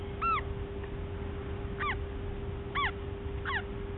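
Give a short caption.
Eclectus parrot chick peeping from inside its cracked egg as it hatches.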